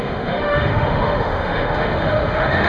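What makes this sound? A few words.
whistle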